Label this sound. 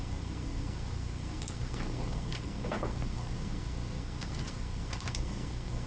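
computer mouse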